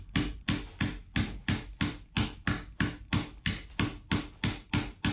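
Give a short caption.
Steel claw hammers driving nails into the wooden sides of a beehive box.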